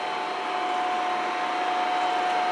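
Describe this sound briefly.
Coolant pump on a Dainichi heavy-duty engine lathe running, showing that it works.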